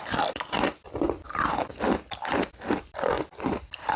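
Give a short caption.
Close-miked mouth sounds of eating a thick, wet paste off a spoon.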